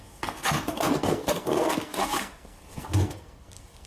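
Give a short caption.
Trowel scraping wet refractory mortar out of a metal bucket into a steel oil drum: scattered metal knocks and clatter.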